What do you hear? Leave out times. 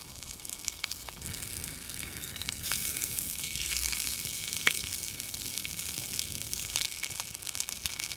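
Wagyu T-bone steak searing on a hot salt block over a wood fire.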